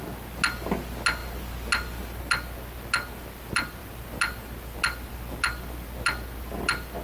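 Metronome clicking steadily at about 96 beats per minute during a rest in the tuba part. A short breathy rush near the end.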